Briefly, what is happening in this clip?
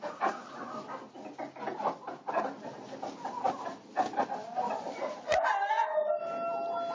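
Flock of domestic chickens clucking busily, with a few sharp knocks.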